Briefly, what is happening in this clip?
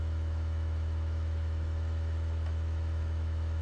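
Power saw with a steel blade cutting through an aluminium door threshold.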